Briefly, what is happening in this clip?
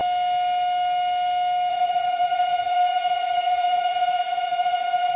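Fire station siren sounding one long, steady, unwavering tone: the commemorative siren signal.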